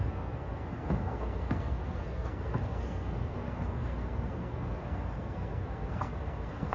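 Steady low rumble of a room's ventilation system, with a few soft knocks of feet on a wooden floor.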